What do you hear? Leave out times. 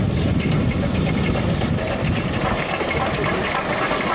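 Steam train running on the line.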